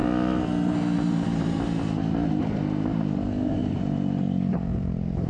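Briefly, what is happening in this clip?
Small motorcycle engine heard from the rider's seat while riding.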